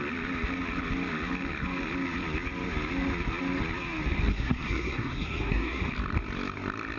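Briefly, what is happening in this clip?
A 450 cc four-stroke racing quad's engine running hard, heard on board, its pitch rising and falling again and again as the throttle is worked and gears change.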